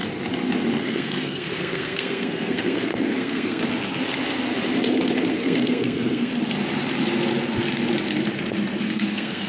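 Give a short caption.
Model diesel locomotive running along a model railway track: a steady low rumble and hum.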